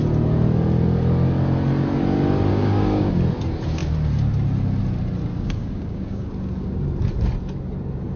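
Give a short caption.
2014 Jeep Grand Cherokee SRT's 6.4-litre HEMI V8 through a Magnaflow stainless steel exhaust. It runs steadily from inside the cabin.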